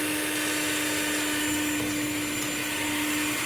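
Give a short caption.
Electric stand mixer running at a steady pitch as it beats cheesecake batter.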